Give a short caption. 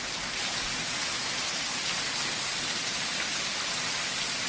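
Steady rain pouring down in a thunderstorm.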